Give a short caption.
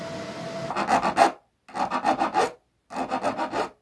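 A TIG welding arc runs with a steady hiss and a thin steady tone.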